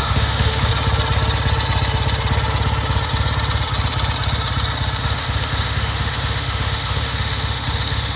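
Kawasaki W1's 650 cc parallel-twin four-stroke engine idling steadily, with a rapid, even exhaust beat.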